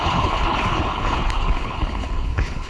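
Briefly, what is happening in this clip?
Storm surf breaking and washing up a pebble beach, a loud steady rush of water, with strong wind buffeting the microphone into a low rumble.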